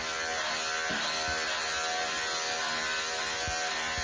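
Wahl cordless pet clippers running with a steady electric buzz while trimming the long fur of a Ragdoll cat's bib under the chin.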